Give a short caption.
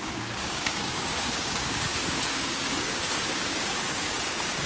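Small waterfall splashing down over rocks into a pool.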